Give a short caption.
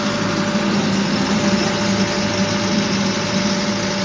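Wheeled excavator's diesel engine running under load while the boom and bucket dig, with a thin steady tone that comes and goes over the engine noise.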